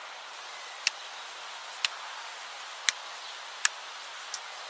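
Soccer ball being juggled by a group of players: six sharp touches on the ball, about one a second, the last one fainter, over a faint outdoor hiss.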